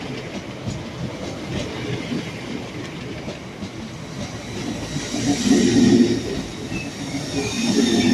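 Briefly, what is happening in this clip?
Class 442 electric multiple unit passing along a station platform, its wheels rumbling and clicking over the rails.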